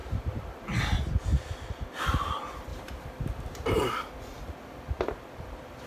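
A man breathing hard while doing sit-ups: four forceful gasps or exhalations, one every second or two, over low rustling and bumping of his body moving on the floor.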